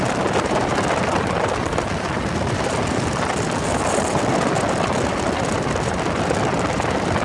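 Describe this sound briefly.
Fountain 38 Sportfish Cruiser running fast on its outboard engines.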